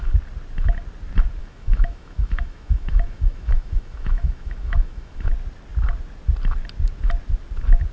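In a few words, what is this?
footsteps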